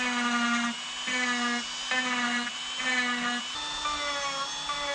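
Small electric rotary carving tool whining as it cuts letters into wood. Its tone breaks into short strokes about once a second, then runs on a little higher in pitch from about three and a half seconds in.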